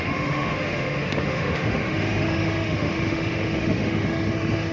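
Engine of a motorized outrigger boat running steadily under way, a continuous low hum with rushing wind and water noise over it.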